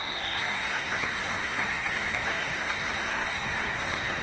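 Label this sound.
applause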